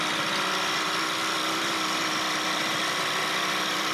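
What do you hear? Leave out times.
Old Johnson two-stroke outboard motor running steadily at a fast idle.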